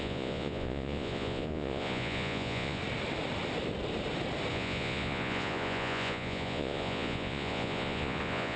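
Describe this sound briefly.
Wind rushing over the camera's microphone as the skydiver flies under an open parachute: a steady, loud rush that swells and eases slightly.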